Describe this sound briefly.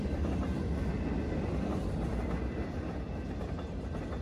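A freight train of covered hoppers and boxcars rolls past close by: a steady rumble of steel wheels on rail, with rapid clicking as the wheels cross the rail joints.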